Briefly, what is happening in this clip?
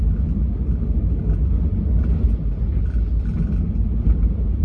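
Steady low rumble of the New Delhi–Banaras Superfast Express under way, its wheels running on the track, heard from inside the first-class AC coach through the closed window.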